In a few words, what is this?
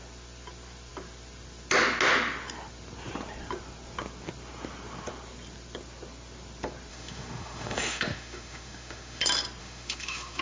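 mallet and chisel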